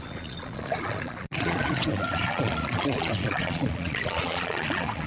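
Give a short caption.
Water sloshing and splashing around legs wading through knee-deep floodwater, in irregular strokes.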